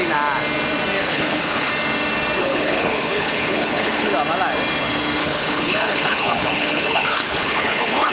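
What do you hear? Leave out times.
Steady, loud factory machinery noise.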